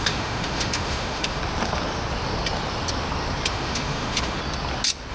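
Metal spoon clinking against a small metal camping pot: a series of light, irregular clicks, with a sharp knock near the start and another about five seconds in.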